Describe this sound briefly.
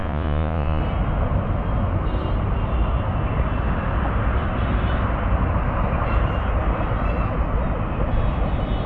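Steady hiss and rumble of distant expressway traffic heard from high above the road, with short faint high tones now and then.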